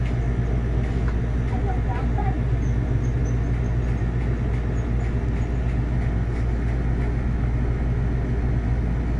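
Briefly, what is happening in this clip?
Steady low background rumble.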